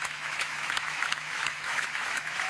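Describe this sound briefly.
Large crowd applauding, a dense and sustained clapping that goes on without a break, with a steady low hum underneath.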